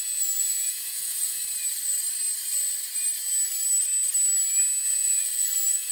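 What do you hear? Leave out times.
Trim router mounted as a CNC spindle, running at high speed and cutting curved grooves in a hardwood panel: a steady high-pitched whine over a cutting hiss.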